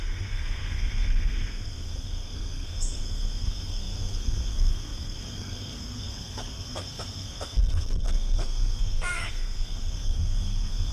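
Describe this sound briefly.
Steady high-pitched drone of woodland insects, with four short harsh calls spread through it and a low rumble of wind on the microphone underneath.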